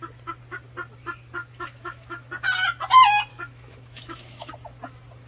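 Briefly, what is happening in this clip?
Chickens clucking in a steady run of short clucks, broken several times by louder squawking calls.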